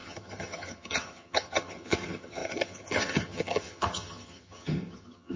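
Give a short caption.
Scattered sharp clicks, taps and crinkling as a small cardboard box and a die-cast toy car are handled on a granite countertop.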